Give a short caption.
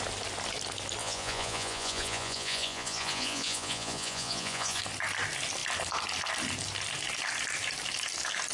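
Breaded noodle rings deep-frying in hot oil, a steady sizzle full of sharp crackles and pops.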